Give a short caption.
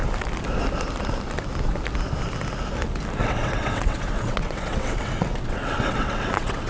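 Walking outdoors on a city street: footsteps and small clicks over a steady low rumble of wind on the microphone, with a faint background haze of city noise.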